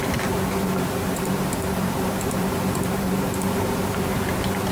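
Scattered light clicks of a computer keyboard and mouse as dimension values are typed into CAD software, over a steady low hum.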